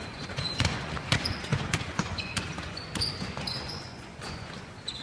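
Basketball bouncing on a hardwood gym floor as a player dribbles up the court, the bounces coming about every half second and fading in the second half. Players' sneakers make short high squeaks on the floor.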